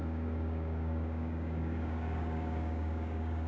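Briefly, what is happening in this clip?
Van's RV-7's piston engine and propeller droning steadily, heard inside the cockpit.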